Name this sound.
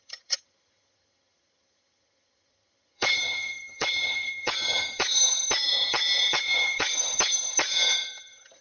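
pistol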